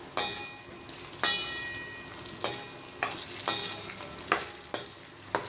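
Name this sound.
wok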